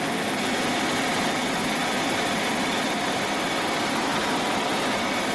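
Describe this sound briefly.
Small helicopter in cruising flight, heard inside the cabin: the engine and rotor make a dense, steady rush with a constant whine over it.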